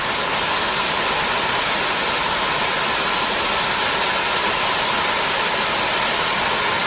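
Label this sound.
waterfall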